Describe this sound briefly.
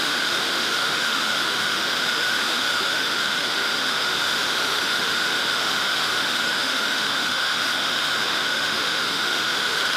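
Loud, steady rush of slipstream wind over a camera mounted on the back of a Nimbus-2 sailplane's fuselage, with a steady whistling edge in the hiss, as the glider descends with its brake parachute deployed.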